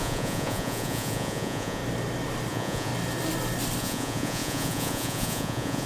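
Steady machine hum and hiss of a street food stall's background, with one short, louder pitched sound near the end.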